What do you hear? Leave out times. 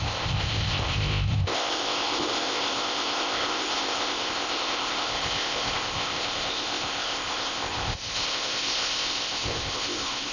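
Vegetables sizzling in a hot frying pan as water is added a little at a time, with a spatula stirring and scraping them around the pan.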